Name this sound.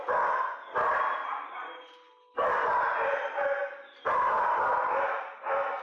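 dog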